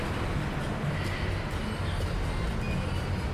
neoscenes: Broadway Center garage entrance